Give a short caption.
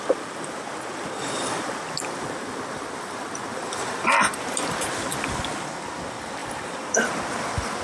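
South Fork of the Kern River running steadily over rocks close by.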